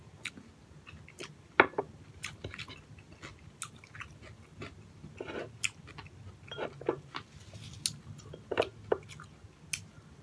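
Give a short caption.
Close-miked eating sounds of a man eating fried pork chop and rice by hand: irregular chewing, with sharp little clicks and wet lip and finger smacks scattered throughout.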